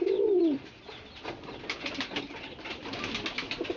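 Domestic pigeon giving one cooing call that rises and falls in the first second, followed by a run of quick flutters and clicks from the pigeons, like wings flapping.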